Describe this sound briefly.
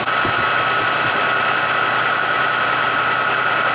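Steady drone of idling emergency vehicles, a fire engine among them, with a high steady whine running through it. The level and tone jump abruptly a few times.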